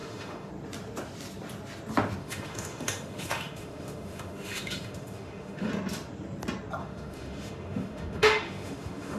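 Scattered light clinks and knocks of kitchenware, dishes and utensils being handled, a second or so apart, the loudest near the end.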